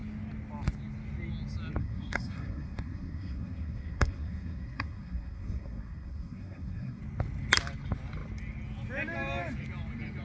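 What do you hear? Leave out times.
Outdoor ballfield ambience with a steady low hum, broken by a few sharp pops.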